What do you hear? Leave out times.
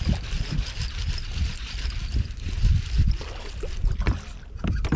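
Wind rumbling on the microphone and water slapping against a small boat, with faint ticks and whir from a baitcasting reel being cranked to retrieve line.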